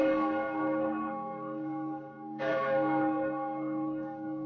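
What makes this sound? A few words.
church bell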